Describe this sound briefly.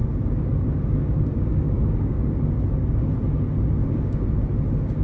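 Car road and engine noise heard from inside the cabin while driving.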